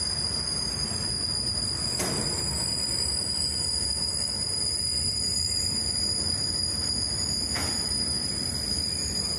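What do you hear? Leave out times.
Long welded-rail train of loaded flatcars rolling past, its wheels squealing in a steady high whine over a continuous rumble. A few sharp clacks come from the wheels on the track.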